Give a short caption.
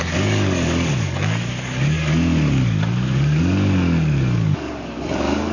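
An off-road trial vehicle's engine revving up and down again and again, the throttle worked in short bursts as the truck is driven up steep, muddy ground.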